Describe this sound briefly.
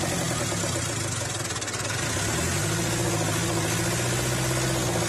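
Universal 550 tractor's diesel engine being started.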